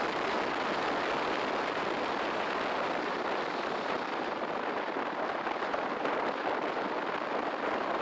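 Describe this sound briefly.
Motorcycle ridden at road speed on a wet road: a steady, loud rush of wind and tyre noise with no clear engine note standing out.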